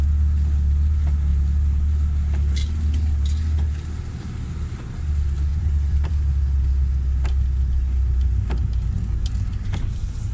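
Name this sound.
car engine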